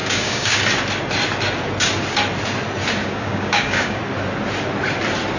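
Irregular light clicks and knocks, a dozen or so, over a steady low hum.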